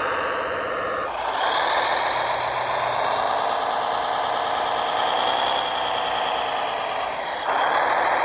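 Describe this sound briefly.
Radio-controlled model tractors running, with an engine-like running sound from their drives.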